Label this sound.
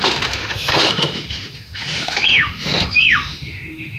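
bird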